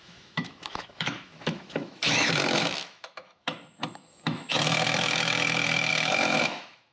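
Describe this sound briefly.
Handheld power driver ('gun') running bolts into a jet ski's intake grate.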